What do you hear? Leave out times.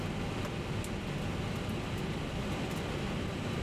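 Steady, loud rush of airflow and engine noise in the flight deck of a Lufthansa Cargo MD-11F freighter on final approach.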